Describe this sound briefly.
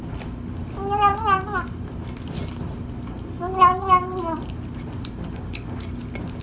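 Kitten eating wet food from a stainless steel bowl.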